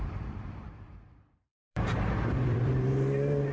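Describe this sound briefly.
Infiniti's twin-turbo V6 engine running under way, heard from inside the cabin.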